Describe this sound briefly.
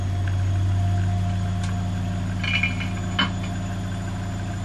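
Butane jet lighter burning with a steady hum, held lit as a flame to light the burner of a small model steam engine. A few sharp clicks break in several times.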